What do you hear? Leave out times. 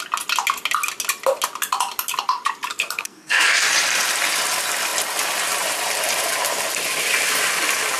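Food sizzling as it fries in a pan.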